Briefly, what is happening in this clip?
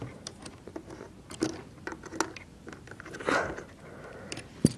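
Lego pieces being handled: irregular light plastic clicks and rattles, a few sharper knocks among them.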